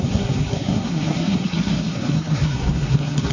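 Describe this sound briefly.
Turbocharged 6.0-litre LQ4 V8 with a 7875 turbo and SS2 cam, running steadily without being revved.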